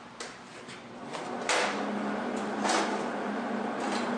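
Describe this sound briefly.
MIG welding arc crackling steadily while tack welds are laid on the corners of steel square tubing, in several runs with short breaks between them and a few brighter, hissier spells.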